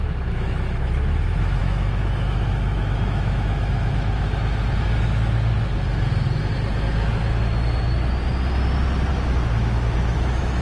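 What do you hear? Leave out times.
Diesel engine of a MAN Lion's City GL articulated city bus running, heard from outside the bus as a steady low rumble that shifts slightly in pitch.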